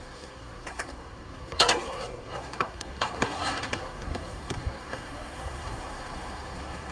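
Skateboard clattering on brick steps: a loud clack about two seconds in with a short ring after it, then a run of lighter knocks. A low vehicle engine hum comes up near the end.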